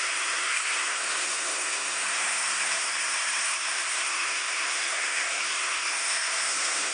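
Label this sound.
router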